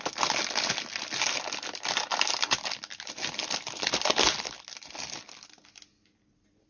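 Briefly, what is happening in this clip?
Thin plastic packaging bag crinkling and rustling as a bagged sprue of plastic figure parts is handled.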